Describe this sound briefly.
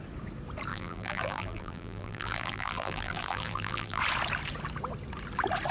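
Hands splashing and sloshing in shallow muddy water while groping for fish, in irregular bursts.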